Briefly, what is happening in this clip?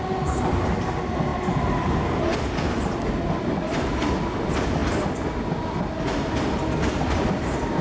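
London Underground S Stock train pulling into the platform. Its wheels click over the rail joints above a steady rumble, and a faint motor whine falls slowly in pitch as it slows.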